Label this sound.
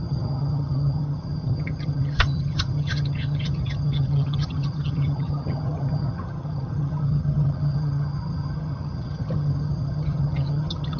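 animal chewing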